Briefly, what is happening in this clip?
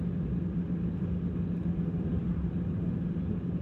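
Airbus A320 cabin noise while taxiing onto the runway: the jet engines running at low taxi power with a steady low hum, heard from inside the cabin.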